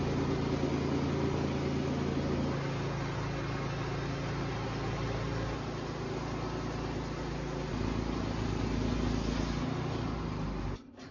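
Woodland Mills HM122 portable bandsaw mill sawing an inch-thick board off a black spruce cant: its gas engine runs steadily under cutting load, the band blade working through the wood. The engine note shifts slightly about three and eight seconds in, and the sound cuts off abruptly near the end.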